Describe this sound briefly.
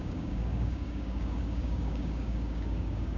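Steady low rumble of a car heard from inside the cabin.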